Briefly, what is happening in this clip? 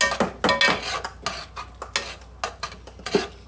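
A spoon stirring crawfish in a pot on the stove.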